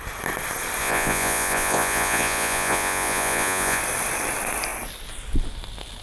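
Vape atomizer coil firing during a long draw: a steady hiss with irregular crackling pops as the e-liquid boils off the coil, lasting about five seconds and cutting off sharply. A soft breathy exhale of vapour follows.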